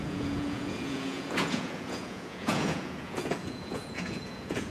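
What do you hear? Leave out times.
EF64-1000-series electric locomotive and its container freight wagons rolling past.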